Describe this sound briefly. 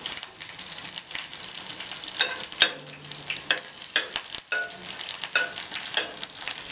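Onion slices sizzling in hot olive oil in a preheated ceramic dish, with the clicks and scrapes of a metal spatula stirring them against the dish.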